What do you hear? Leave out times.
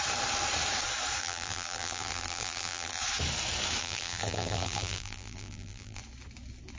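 Burger patty sizzling in a hot frying pan.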